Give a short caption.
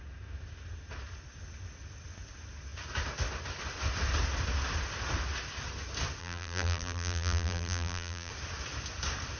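Industrial machine noise from a field recording: a steady low rumble under dense rattling and clicking.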